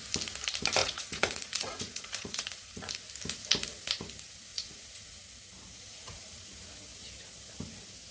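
Cumin seeds and broken dried red chillies sizzling in hot oil in a kadhai as the tadka is tempered. Rapid sharp crackles for the first four seconds or so thin out to a steady sizzle with occasional pops.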